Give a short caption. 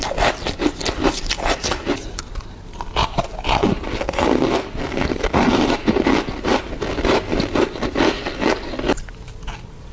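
Close-miked biting and chewing of shaved ice: a dense, continuous run of crisp crunches.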